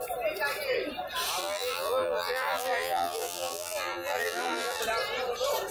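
Crowd chatter: many voices talking over one another, no single voice standing out.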